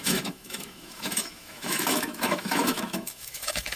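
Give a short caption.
Thin titanium wood-stove parts being handled: a scatter of light metallic clinks and rattles as the nested stovepipe sections are drawn out of the stove body.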